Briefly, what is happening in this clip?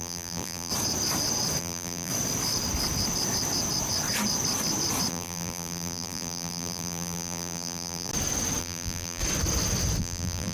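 Insects calling: one steady high whine with a fast pulsing trill just below it, going on throughout.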